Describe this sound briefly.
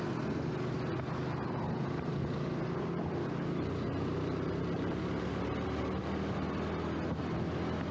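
Yamaha 2012 underbone motorcycle's small single-cylinder engine running under way, its pitch rising and falling with the throttle, over steady road noise.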